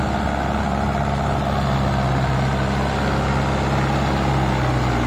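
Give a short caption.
Mahindra Arjun Ultra 605 tractor's four-cylinder diesel engine running steadily under load, pulling heavily loaded sugarcane trailers.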